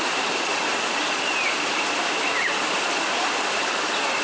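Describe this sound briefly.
Birds chirping in the trees over a steady hiss and a faint steady high tone.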